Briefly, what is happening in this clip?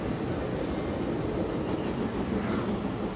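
Passenger train passing underneath and pulling away: a steady low hum and wheel-on-rail noise that slowly fade.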